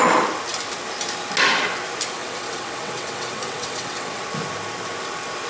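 Metal crucible tongs clinking: a sharp click with a short ring about one and a half seconds in, a lighter one just after, and a faint one later. A brief soft hiss comes first.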